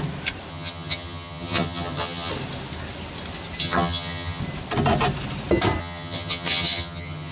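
Scattered clicks, taps and knocks of hand work on rubber fuel line and its fittings, with a quick cluster of sharper clicks near the end.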